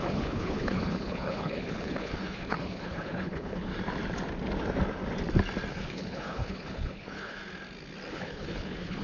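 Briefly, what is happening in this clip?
Mountain bike riding a dirt and rock singletrack: steady tyre noise and rattling of the bike over the ground.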